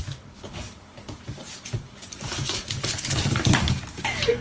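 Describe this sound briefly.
A puppy and a long-haired cat play-fighting on a tile floor.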